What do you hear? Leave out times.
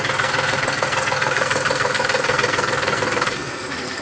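John Deere 5210 GearPro's turbocharged diesel engine running.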